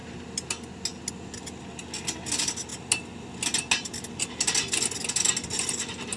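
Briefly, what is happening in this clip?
Hitachi crawler excavator's diesel engine running steadily as the machine digs and levels soil.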